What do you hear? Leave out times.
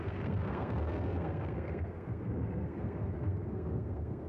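Loud, continuous rumble of explosions that begins abruptly.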